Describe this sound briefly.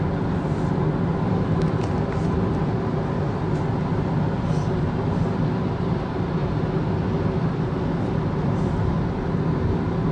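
Steady road and engine noise of a car cruising at motorway speed, heard from inside the cabin: a continuous, even rumble of tyres and engine.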